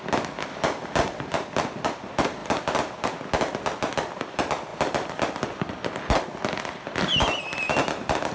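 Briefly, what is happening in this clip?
Many fireworks and firecrackers going off at once: a dense, unbroken crackle of pops and bangs, with heavier booms scattered through.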